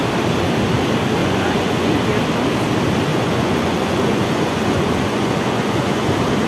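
Steady rush of a fast mountain river running over rocks and gravel.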